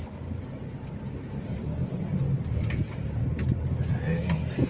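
Toyota Hilux pickup's engine running low and steady at a slow crawl, heard from inside the cabin, with a couple of faint knocks past the middle.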